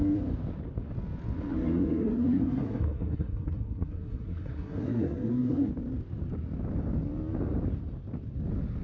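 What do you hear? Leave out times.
Dirt bike engine revving up and backing off over and over, in short repeated rises in pitch as the throttle is opened and closed.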